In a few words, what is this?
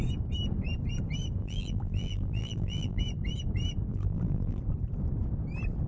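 osprey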